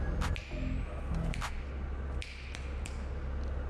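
Five sharp finger snaps at irregular spacing, over a faint low hum.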